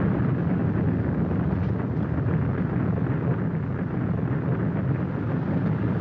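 Large bonfire burning with a steady rushing noise and a few faint crackles.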